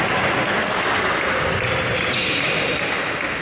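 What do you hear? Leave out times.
Echoing badminton-hall noise: a steady hubbub of distant voices and movement, with a few sharp knocks of shuttlecocks being hit on nearby courts.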